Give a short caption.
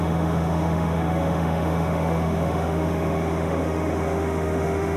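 Link-Belt mobile crane's engine running steadily while hoisting a suspended load.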